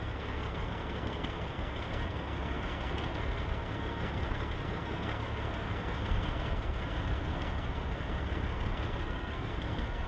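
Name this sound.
diesel truck engine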